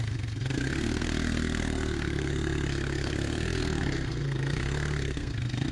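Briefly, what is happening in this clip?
Off-road vehicle engine (ATV or side-by-side) running steadily at a low, even pace as the machine drives along a trail.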